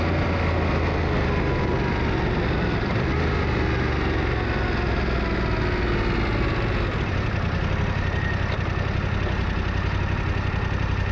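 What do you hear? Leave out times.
Yamaha Ténéré 700's parallel-twin engine running under way.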